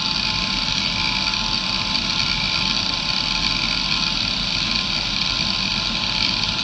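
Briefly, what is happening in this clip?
Areal Technology MD2085 2.5-inch 85 MB hard drive with glass platters, spinning with a steady high whine and hiss while its heads seek through hdmotion's sweep patterns. The seeks are barely audible.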